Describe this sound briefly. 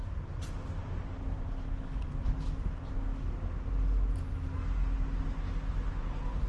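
Outdoor street ambience dominated by a fluctuating low rumble of wind buffeting the microphone on a walk.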